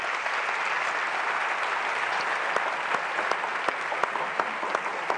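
Audience applauding, a dense steady clapping in which single claps stand out more near the end.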